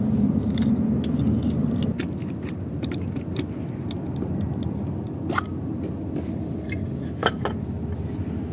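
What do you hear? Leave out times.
Scattered small clicks and scrapes from the plastic housing, wires and terminal screws of a chilled-water temperature-sensor junction box being worked by hand and with a small screwdriver.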